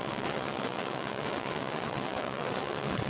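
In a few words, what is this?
wind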